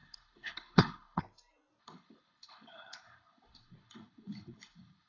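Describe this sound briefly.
Soft footsteps and scattered light clicks and knocks in a meeting room.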